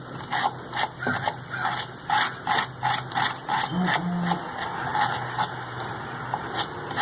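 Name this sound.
hand tools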